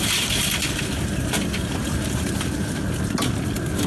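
Live crawfish sliding and clattering out of a plastic cooler into a perforated aluminium boil basket: a continuous crackling rattle of shells, with two sharper knocks about a second and a half and three and a half seconds in.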